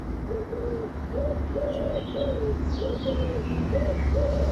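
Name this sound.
pigeon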